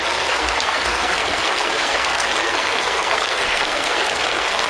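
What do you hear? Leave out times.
Steady rush of flowing river water, an even hiss with faint scattered ticks.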